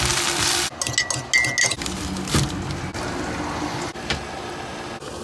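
Leafy greens sizzling in a frying pan for about a second. Then a quick run of ringing clinks from a fork against a ceramic mug as egg is beaten, followed by a few lighter kitchen knocks.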